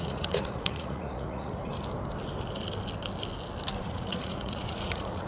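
Nylon trimmer line being wound by hand onto a STIHL string-trimmer head spool: faint, scattered light clicks over a low steady background.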